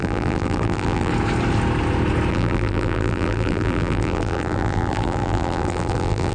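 Steady mechanical hum of a live-fish transport truck, with the bubbling of water in its aerated blue barrels.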